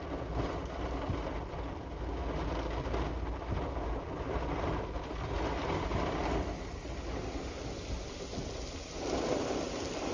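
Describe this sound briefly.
Heavy rain pouring in a thunderstorm, with thunder rumbling.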